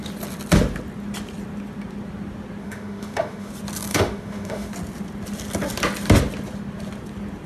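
Savannah cat biting and ripping at the edge of a cardboard box: irregular sharp tears and crunches of cardboard, the two loudest about half a second in and just past five and a half seconds in, over a faint steady low hum.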